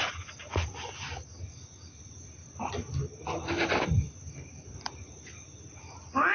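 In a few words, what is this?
cat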